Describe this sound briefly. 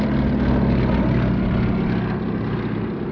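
Westland Lysander's Bristol Mercury nine-cylinder radial engine and propeller running on a close display pass.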